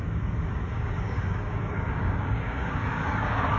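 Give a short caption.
Steady low rumble of a slow-moving double-stack intermodal freight train rolling through a grade crossing.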